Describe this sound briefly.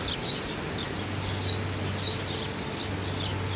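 A small bird chirping in quick runs of short, evenly repeated high notes, pausing between runs. A faint low hum comes and goes.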